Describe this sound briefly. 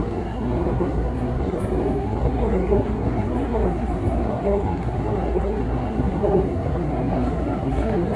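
Seoul Line 2 electric train (2000-series EMU) running, heard from inside the passenger car: a steady rumble of wheels on rail with a faint steady tone over it.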